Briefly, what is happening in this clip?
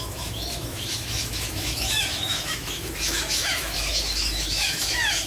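A large flock of parakeets with wings flapping again and again as birds flutter up and settle, over many short high-pitched calls.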